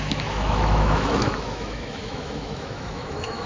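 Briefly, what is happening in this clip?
Electric bike ridden over rough off-road ground.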